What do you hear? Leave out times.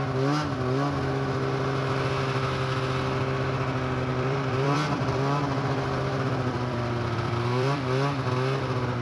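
Arctic Cat F7 Firecat snowmobile's two-stroke twin engine running under changing throttle, its pitch rising and falling again and again.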